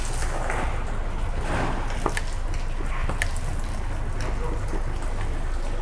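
Steady low workshop hum with a few light metallic clicks and taps as the electromagnetic all-wheel-drive coupling is pried off the rear axle of the car.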